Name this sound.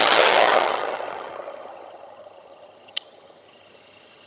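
gunshot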